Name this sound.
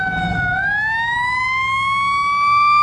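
fire engine siren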